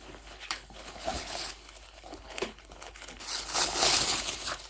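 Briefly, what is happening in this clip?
A cardboard mailer box being opened, with the tissue paper inside rustling and crinkling as it is unfolded, plus a few sharp clicks of handling.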